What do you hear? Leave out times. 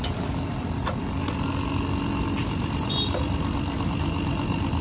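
A few sharp clicks of a metal spatula against a hot iron tawa as parathas are turned, over a steady low background rumble.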